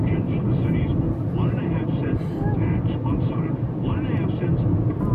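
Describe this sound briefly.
Steady road and engine rumble inside a moving car's cabin.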